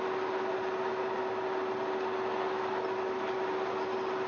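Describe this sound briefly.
Steady mechanical drone of a fishing vessel's engines and deck machinery, with a constant hum that holds at one pitch.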